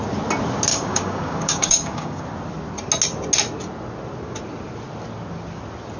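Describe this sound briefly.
Small metal parts and hand tools clicking and clinking irregularly, in short clusters, as hands fit a Holley 600 cfm four-barrel carburetor and its linkage on a small-block Ford V8.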